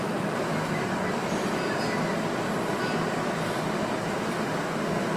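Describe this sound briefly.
Steady, even background room noise, a continuous hiss and low rumble with no distinct events.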